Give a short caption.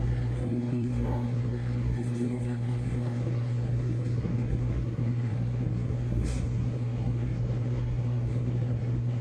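A loud, steady low mechanical hum with a stack of even overtones, unchanging in pitch throughout.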